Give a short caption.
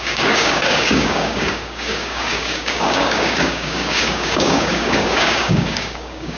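Close-quarters grappling: heavy cotton karate uniforms rustling and rubbing, bare feet shuffling on floor mats, and bodies bumping against a wall, in irregular scuffling bursts.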